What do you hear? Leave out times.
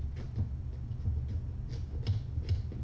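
Light, irregular clicks and knocks of kittens scrambling and wrestling, a dozen or so.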